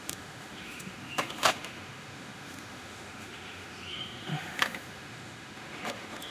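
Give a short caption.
Small plastic clicks and snaps as an action figure's hair piece is pulled off and a replacement is pressed on: a few scattered clicks.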